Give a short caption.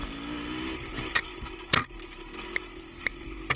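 Dirt bike engine revving up and down over and over as the throttle is worked on a rough trail. Frequent sharp knocks and clatters come from the bike jolting over the ground.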